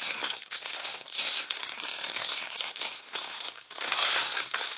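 Clear plastic bag crinkling and rustling as hands fold and press it around a bundle of small bags of diamond painting drills. A dense, irregular crackle that goes on without a break.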